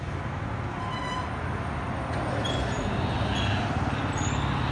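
Street traffic: a steady low engine hum with road noise as a car drives along the road, growing slightly louder toward the end.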